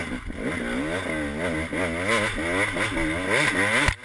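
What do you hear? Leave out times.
KTM 300 two-stroke dirt bike engine revving up and down as the bike is ridden over rough trail, with knocks and rattles from the bike over rocks and roots.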